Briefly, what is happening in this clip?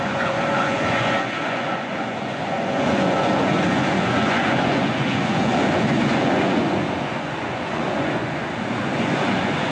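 Jet airliner engines.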